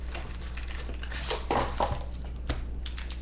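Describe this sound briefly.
Foil trading-card pack wrappers crinkling and tearing as packs are ripped open by hand.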